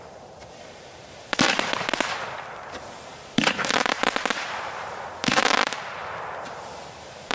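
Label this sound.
fireworks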